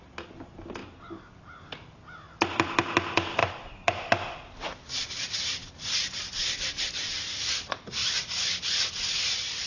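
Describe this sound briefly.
A wet car wheel and tyre being hand-scrubbed with a detailing brush and wash mitt.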